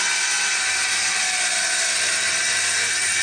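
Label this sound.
circular saw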